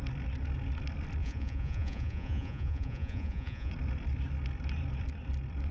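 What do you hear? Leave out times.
Steady loud low rumble of wind buffeting a handlebar-mounted action camera's microphone on a moving mountain bike, mixed with tyre noise on a rough road surface. A few sharp rattles or clicks from bumps.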